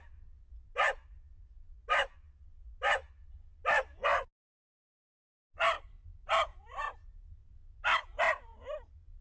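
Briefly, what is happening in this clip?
Dogs barking repeatedly.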